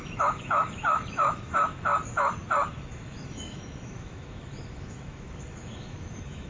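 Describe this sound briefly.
Turkey calling.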